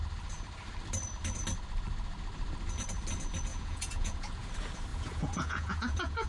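Ice-fishing reel being cranked to bring in a hooked fish: light clicks and ticks in short runs, over a steady low hum.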